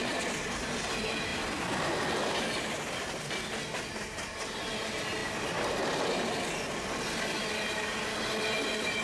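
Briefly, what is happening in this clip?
Canadian Pacific freight train passing, its steel wheels squealing on a sharp curve, with several high squeal tones held over the steady rumble and clatter of the wheels on the rails.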